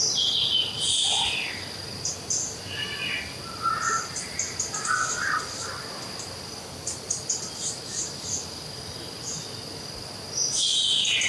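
Newborn long-tailed macaque crying in high-pitched squeals that fall in pitch, once at the start and again near the end, with softer short chirps between. A steady high insect drone runs underneath.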